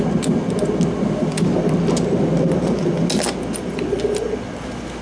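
Small stones and crystals clicking and clacking as a hand picks them up and moves them about, a quick cluster of louder clacks about three seconds in, over a faint low hum that drops away near the end.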